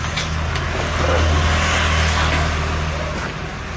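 A motor vehicle passing by: a low engine rumble with a rushing sound that swells from about a second in, peaks at about two seconds, then fades.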